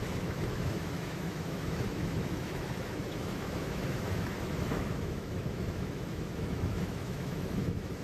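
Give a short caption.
Typhoon wind and torrential rain.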